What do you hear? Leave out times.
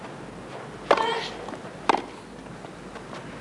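Tennis rally on a hard court.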